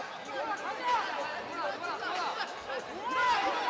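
Many overlapping voices shouting and calling out at once, typical of coaches and spectators yelling to grapplers during a jiu-jitsu match, in a large hall.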